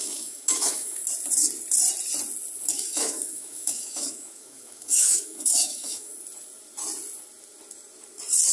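A perforated metal skimmer scrapes and clatters against a metal wok as potatoes are stirred and tossed, in irregular strokes, some much louder than others. Underneath is a steady sizzle of frying.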